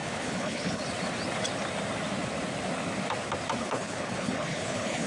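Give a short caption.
Steady rushing of a stream flowing over rocks.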